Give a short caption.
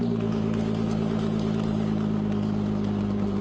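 Ford GT's twin-turbo 3.5-litre EcoBoost V6 running steadily at low revs as the car rolls slowly across the floor.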